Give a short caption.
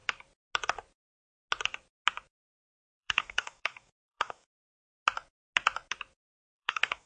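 Typing on a mechanical keyboard: quick runs of keystroke clicks in bursts, broken by brief pauses.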